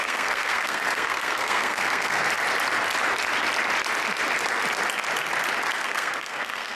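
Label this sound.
audience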